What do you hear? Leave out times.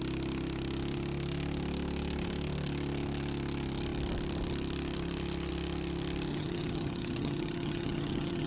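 Large motorcycle engine running while riding, with steady wind rush over the microphone.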